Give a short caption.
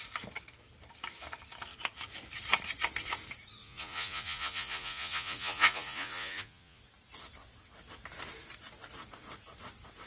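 A small plastic scraper scraping old silicone sealant off the water pump mating surface of a Mercedes W123 diesel engine, in quick repeated strokes.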